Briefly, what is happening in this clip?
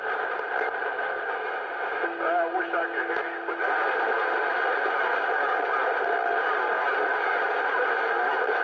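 Voices coming over a two-way radio's speaker, thin and band-limited under a constant hiss.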